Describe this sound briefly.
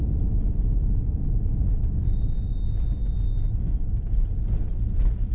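Steady engine and road noise heard from inside a motorhome's cab while it drives along a country road.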